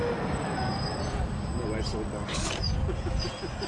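1/10 scale RC crawler truck crawling up a dirt bank towing a trailer: a steady high electric motor whine over a low rumble, with a short crunch about two and a half seconds in.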